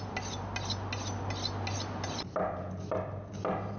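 A dull chef's knife drawn quickly along a honing rod, a rapid metal scraping of about four or five strokes a second, to touch up its edge. About two and a half seconds in, the knife starts slicing through an onion onto a wooden cutting board: four knocks, about two a second.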